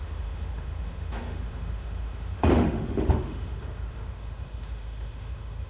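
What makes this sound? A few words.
hand truck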